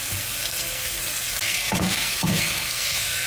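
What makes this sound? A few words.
frying food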